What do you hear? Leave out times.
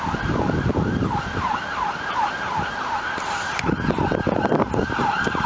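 Fire engine siren.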